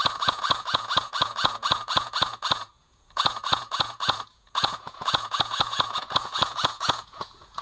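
Airsoft rifle firing in rapid full-auto bursts: three long strings of quick shots separated by short pauses, then a few spaced shots near the end.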